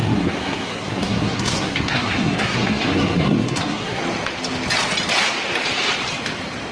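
Rough outdoor rumble with scattered crackles and clicks, a little louder around the middle.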